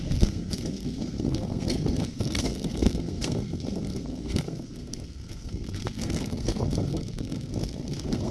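Mountain bike riding fast down a dirt trail: a steady low rumble of tyres and air noise, with frequent rattling clicks and knocks as the bike bounces over the rough ground.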